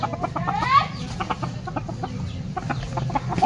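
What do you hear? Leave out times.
Fighting-breed roosters and other chickens clucking in a stream of short, rapid clucks.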